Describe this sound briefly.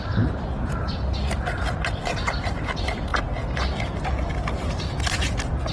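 Giant panda chewing and biting a bamboo shoot: a run of crisp crunching clicks.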